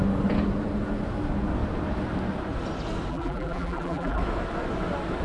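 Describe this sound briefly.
City street traffic.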